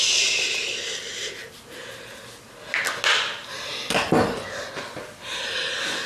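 A breathy rustle, then a few sharp clicks and knocks about three and four seconds in, the loudest with a dull thud: handling noise close to the microphone.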